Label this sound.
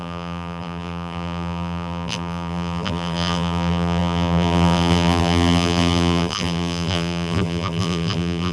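truck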